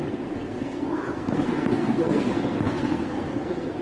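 A few sharp slaps and stamps from a pencak silat solo routine, echoing through a large hall, the loudest about halfway through. Steady background chatter runs under them.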